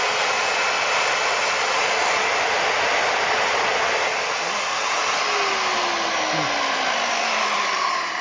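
Ridgid wet tile saw switched on and running with no cut, its motor, blade and small water pump giving a loud, steady noise. Over the last couple of seconds the pitch falls and the sound winds down.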